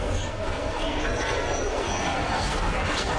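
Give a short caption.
Steady, loud rumble of a train running on its rails, heard inside the passenger carriage.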